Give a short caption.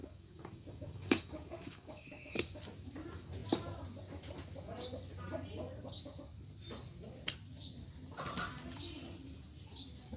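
Pruning scissors snipping through the stems of a bonsai stock.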